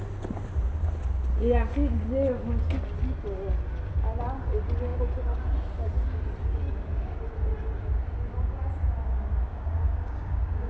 Soundscapes > Urban
20251231 23h55 Albi arret de bus Strasbourg - Happy new year!
Subject : The new year heard from Albi madeleine side. New year 5min in recording. Date YMD : 2025 December 31st at 23h55 until 2026 at 00h10 Location : Strasburg bus stop at Albi 81000 Tarn Occitanie France. Hardware : Dji Mic 3 TX Weather : -2°c ish Processing : Trimmed and normalised in Audacity.
ambience, french